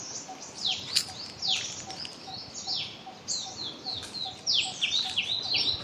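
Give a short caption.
Small birds chirping in the trees.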